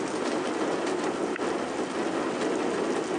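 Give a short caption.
Heavy downpour of rain, a steady rushing hiss of rain falling on surfaces.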